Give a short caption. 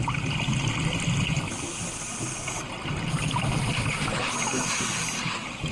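Scuba diver breathing through a regulator underwater.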